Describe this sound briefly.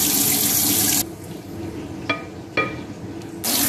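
A sponge scrubs a wooden cutting board in a kitchen sink, with several sharp knocks of the board against the sink.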